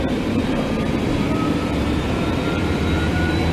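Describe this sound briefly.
Gillig Phantom transit bus's Cummins ISL diesel and Voith automatic transmission pulling away and accelerating.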